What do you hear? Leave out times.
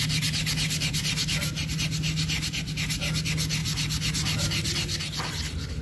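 Wooden knife handle being sanded by hand, sandpaper rubbed back and forth along it in quick, even strokes.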